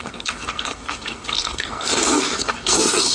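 Close-miked chewing of spicy sauced enoki mushrooms, with many small wet clicks and smacks. Two louder, longer bursts of mouth noise come a little past halfway.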